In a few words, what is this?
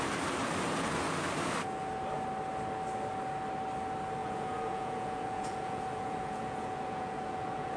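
ventilation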